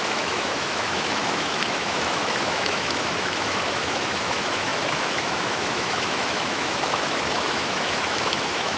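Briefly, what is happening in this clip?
Mountain stream water rushing and splashing as it cascades over rocks, a steady, unbroken rush.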